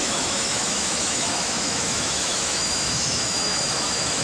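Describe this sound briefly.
Loud, unchanging roar of foundry machinery with a strong high hiss and faint steady whine-like tones over it.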